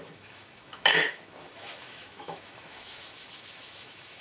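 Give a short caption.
A rag rubbing linseed oil into an antique wooden plough plane: quick, repeated strokes of cloth on wood.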